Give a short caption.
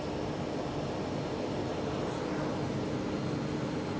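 Electric commuter train heard from inside the carriage as it pulls out of the station: a steady running rumble with a constant hum, growing gradually louder as it gathers speed.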